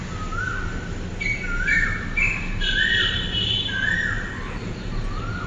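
Birds calling from the trees. One bird repeats a short rising note about once a second, and a second bird adds higher chirps for a couple of seconds in the middle. A steady low background rumble runs underneath.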